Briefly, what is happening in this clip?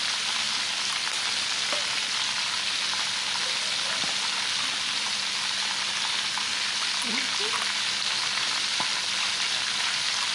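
Steady sizzling hiss of food frying in hot oil, with a few faint clicks.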